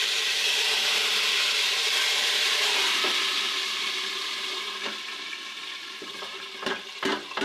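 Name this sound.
sizzling oil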